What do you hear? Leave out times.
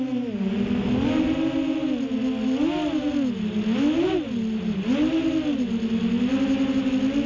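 A 6-inch FPV quadcopter's brushless motors (Eachine 2407 1850KV on 6S) and Ethix K2 props whining, the pitch rising and falling with throttle.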